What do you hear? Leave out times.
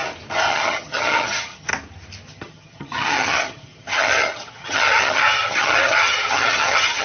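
A cow being milked by hand: jets of milk squirt into a plastic bucket.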